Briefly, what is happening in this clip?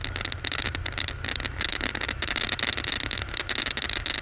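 Ride on a Honda motor scooter, heard through a small handheld camera's microphone as dense crackling wind and handling noise over a low rumble.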